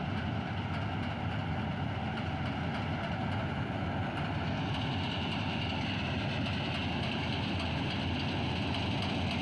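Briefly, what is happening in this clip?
Rice combine harvester running steadily as it cuts standing rice, its engine and threshing machinery making a dense mechanical drone.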